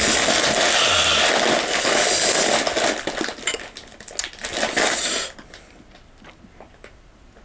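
Plastic chip packet crinkling for about four seconds, then a few faint clicks and taps that die away about five and a half seconds in.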